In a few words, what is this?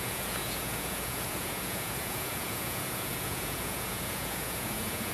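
background noise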